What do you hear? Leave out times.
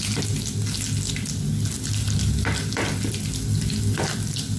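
Wooden spatula stirring and scraping spiced cauliflower zaalouk around a frying pan as it fries, with a faint sizzle.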